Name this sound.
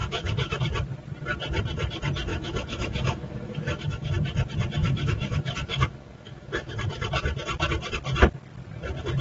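metal scraping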